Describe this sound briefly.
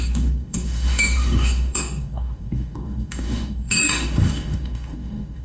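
Cutlery clinking and scraping against a plate of pasta in a handful of sharp, ringing clinks.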